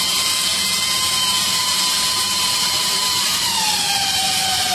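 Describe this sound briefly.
An electric motor runs steadily with a high whine over a hiss.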